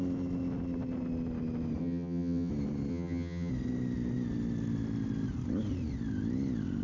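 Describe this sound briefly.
Triumph Street Triple's three-cylinder engine running through a Leo Vince GP exhaust, heard from the bike while riding.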